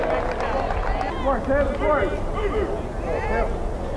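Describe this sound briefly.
Ballpark background of scattered, indistinct voices from the stands and field.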